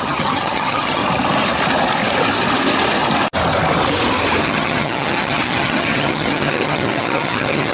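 Water pouring and splashing steadily into an open-air makeshift shower where someone bathes after a workout. The sound cuts out for an instant about three seconds in.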